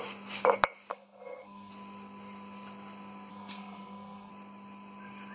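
A stone roller crushes bird's eye chillies on a granite grinding stone in a few quick scraping knocks, ending with a sharp knock about half a second in. After that only a steady electrical hum remains.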